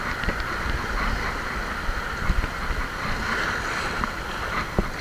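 Surf washing over shoreline rocks, with wind rumbling on the microphone and a few faint clicks.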